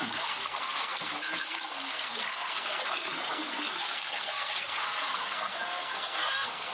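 Water rushing and splashing steadily, with faint voices in the background.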